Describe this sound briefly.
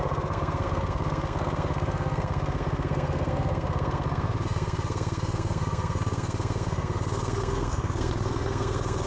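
Coleman RT200 minibike's 196cc single-cylinder four-stroke engine running steadily.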